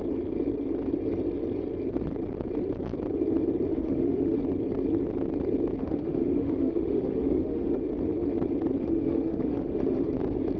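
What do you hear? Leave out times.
Steady road and engine noise of a car driving at an even speed.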